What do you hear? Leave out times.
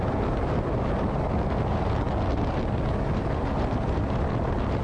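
Airbus H125 helicopter's turbine and main rotor running at takeoff power as it lifts off and gathers speed, picked up by a camera on the skid.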